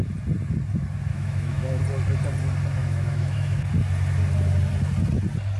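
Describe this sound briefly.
Claas combine harvester's diesel engine running steadily, a continuous low drone, with the grain unloading auger engaged and pouring paddy into a trailer.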